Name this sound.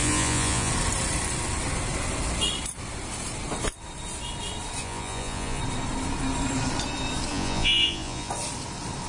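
metal clanks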